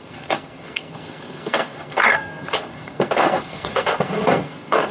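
Irregular clicks, taps and rustles of solder and tools being picked up and handled at a workbench, about eight in all, the loudest a little over two seconds in.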